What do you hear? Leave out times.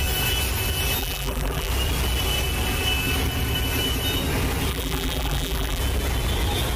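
Loud, steady low rumble of a moving bus, its engine and road noise heard from inside the cabin, with faint thin high tones on and off over it.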